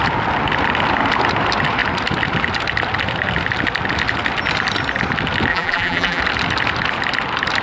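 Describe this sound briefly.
Motorcycle ridden slowly over cobblestone streets.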